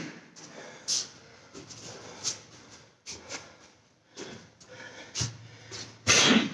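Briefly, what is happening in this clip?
A karate fighter shadow-boxing, with short, sharp exhaled breaths driven out on each punch.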